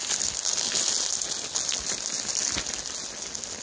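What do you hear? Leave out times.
Wood fire crackling with many small sharp ticks, and chicken fajita filling sizzling inside halved pineapples roasting in the embers.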